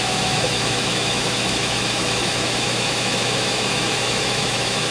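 Steady hiss with a low hum underneath, unchanging throughout: background room noise of the recording.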